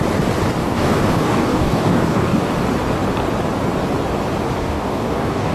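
Ocean surf breaking and washing onto a sandy beach in a steady rush, with wind noise on the microphone.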